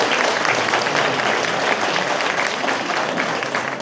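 Audience applauding, many hands clapping steadily, easing slightly toward the end.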